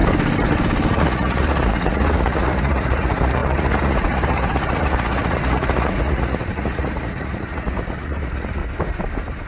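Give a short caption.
Small boat's engine running steadily at cruising speed.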